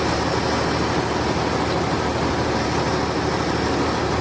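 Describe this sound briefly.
Diesel engines of old Mercedes-Benz dump trucks running as the trucks drive, a steady loud drone.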